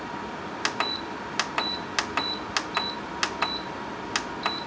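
Buttons on a Mugen air cooler's control panel pressed again and again, cycling the timer setting: about a dozen sharp clicks, most followed by a short high beep. Underneath, the cooler's fan runs with a steady rush.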